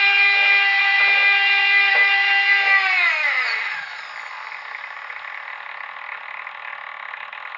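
Small electric servo motor whining steadily as it drives a lead screw that moves a counterweight along its tube. About three seconds in, the whine falls in pitch and carries on as a quieter, rougher whir, then cuts off sharply at the end.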